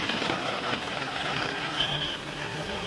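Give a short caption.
Street traffic: motor vehicles running past.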